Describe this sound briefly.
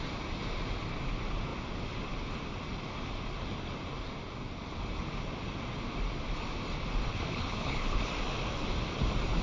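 Steady rush of whitewater river rapids, with a few short low thumps on the microphone.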